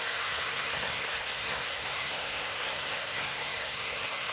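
Marinated chicken pieces sizzling as they fry in hot oil: a steady hiss.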